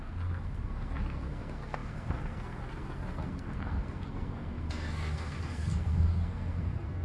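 Low rumble of city street traffic, with a brief hiss about four and a half seconds in, like a vehicle passing.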